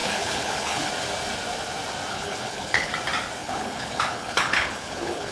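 Hot oil with spices sizzling in a steel pot, the hiss slowly fading, with a few sharp clinks of kitchenware from about three seconds in.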